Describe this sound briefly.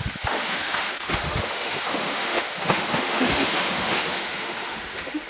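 An elephant splashing about in river water.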